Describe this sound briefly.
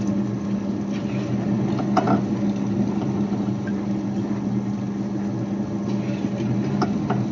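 Tabletop wet grinder running: a steady motor hum with the wet churning of its stone rollers grinding soaked urad dal, broken by a few light clicks.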